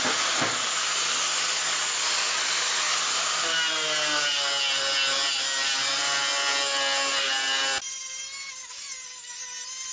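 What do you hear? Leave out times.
Angle grinder working steel flat bar.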